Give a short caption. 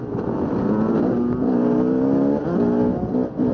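KTM dirt bike engine under way, its pitch climbing and dropping over and over as the throttle is opened and closed, heard close up from the rider's helmet camera.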